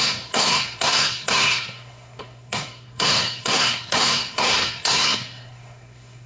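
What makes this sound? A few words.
hammer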